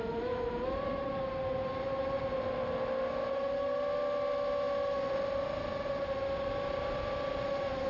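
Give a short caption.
Vortex 250 Pro racing quadcopter's brushless motors and propellers whining in flight, heard on board.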